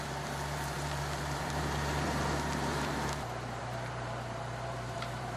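Steady engine hum from a vehicle following a time-trial cyclist, mixed with wind and road noise on wet tarmac. The hum changes pitch abruptly about three and a half seconds in.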